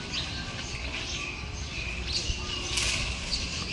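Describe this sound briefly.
Small birds chirping on and off, many short high chirps, over a low steady rumble.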